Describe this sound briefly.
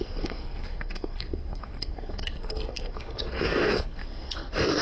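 Close-miked sucking and slurping of beef bone marrow straight from the cut bone, with wet chewing and small mouth clicks between.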